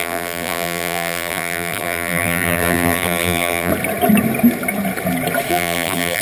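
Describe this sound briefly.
Scuba divers' exhaled air bubbling and gurgling past an underwater camera housing, a muffled steady wash that swells louder a few times, with scattered sharp clicks.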